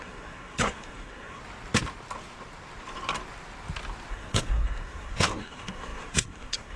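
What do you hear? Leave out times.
A series of sharp knocks and clatters, several of them loud, over a steady hiss.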